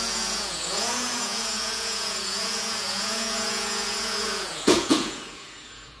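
Hubsan X4 H502E quadcopter's motors and propellers whining in a steady hover, with a brief dip in pitch about a second in. Near the end the whine drops in pitch and there are two sharp knocks as the drone hits the floor, then the motors wind down and the sound fades out.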